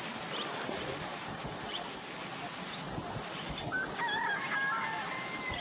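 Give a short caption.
Steady high-pitched drone of insects.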